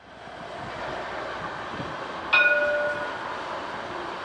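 Alstom Citadis 302 tram's warning bell struck once about halfway through, a bright ringing tone that fades within a second. Behind it is the steady background noise of the tram rolling in at the stop.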